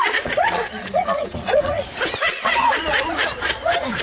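Rapid high-pitched giggling and snickering: a quick string of short vocal sounds, each rising and falling in pitch.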